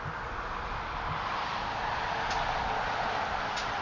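Boeing 777-200ER's GE90 jet engines at taxi power: a steady rushing whine that grows slightly louder as the airliner taxis. Two brief high ticks, about halfway through and near the end.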